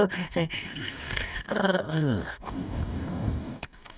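A performer's voice acting out the hare falling asleep: a short drawn-out vocal sound, then a low, rough, mock snore in the last second or so.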